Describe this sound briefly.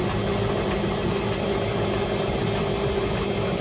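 ATLANT 45Y82 front-loading washing machine on its final spin, set to 400 rpm: the motor hums steadily as the drum spins the laundry.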